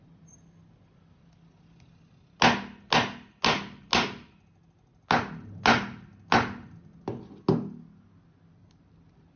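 Nine sharp knocks of hard objects being struck, each ringing briefly. They come in a quick run of four, then after a short pause a run of five, about half a second apart.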